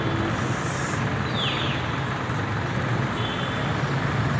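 Steady street traffic noise, a low rumble of vehicle engines and road noise, with a short falling chirp about one and a half seconds in.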